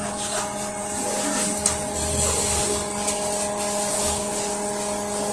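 Steady electrical hum and whine inside a LiAZ-5280 trolleybus, several fixed tones that hold their pitch, with a single sharp click about two seconds in.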